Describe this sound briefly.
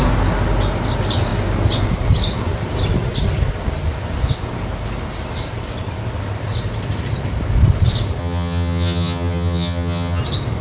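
Small birds chirping.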